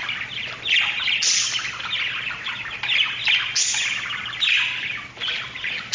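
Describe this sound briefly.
A flock of budgerigars chattering and warbling without a break, many birds overlapping, with frequent sharp high chirps standing out above the chatter.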